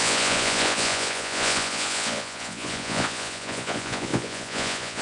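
Plastic bubble wrap rustling and crinkling as a large sheet is handled and pushed aside, busiest in the first couple of seconds and easing off after.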